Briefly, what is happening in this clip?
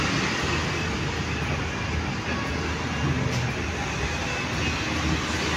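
Street traffic.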